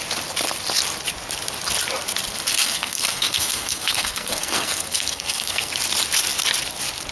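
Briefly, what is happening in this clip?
Dry fallen leaves and wood chips crunching and rustling under the paws of two wolves as they walk and sniff about, in irregular bursts of crackle.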